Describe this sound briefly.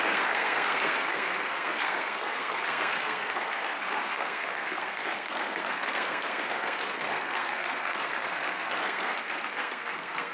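Congregation applauding.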